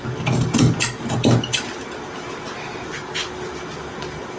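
Scissors cutting through fabric: a handful of sharp snips, most in the first two seconds, then a couple of fainter clicks of the blades.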